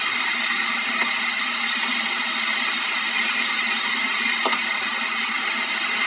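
Steady background hiss and faint hum from a phone livestream's microphone, with a faint click about half a second in and a sharper click about two-thirds of the way through.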